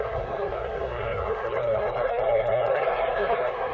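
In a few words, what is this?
train horn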